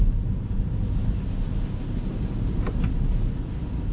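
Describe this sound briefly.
Cabin noise of a 2010 Mini One diesel driving along a wet lane: a steady low engine and road rumble, with tyre noise from the wet road surface.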